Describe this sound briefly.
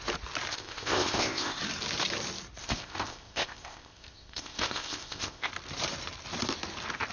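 Cardboard packaging and plastic stretch wrap being torn, cut and crumpled by hand, in irregular rustling bursts with sharp crackles and snaps.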